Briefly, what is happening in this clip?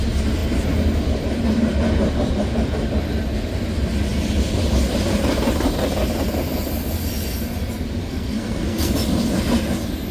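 Freight train of tank cars rolling past at close range, a steady low rumble of wheels on rail.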